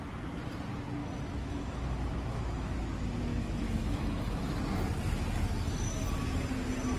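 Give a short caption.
Steady road-traffic noise from cars, buses and scooters passing on a multi-lane city road.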